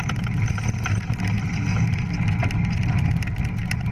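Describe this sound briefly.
Steady loud rumble of a fat bike ridden fast over a snowy trail: the fat tyres rolling on snow and wind rushing over a handlebar-mounted camera's microphone.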